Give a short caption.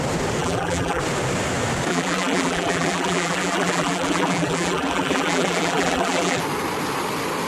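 Mountain creek rushing and churning over boulders in whitewater rapids.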